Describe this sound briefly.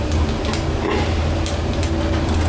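Otis Europa 2000 lift car travelling down, with a steady low hum and scattered light ticks and rattles.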